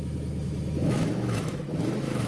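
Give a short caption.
Lexus 1UZ-FE VVT-i 4.0-litre V8 idling steadily.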